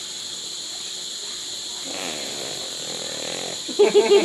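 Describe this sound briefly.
Crickets chirring steadily throughout.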